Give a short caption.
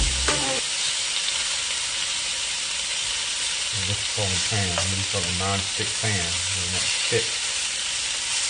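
Monkfish pieces sizzling steadily as they sear in butter in a nonstick frying pan.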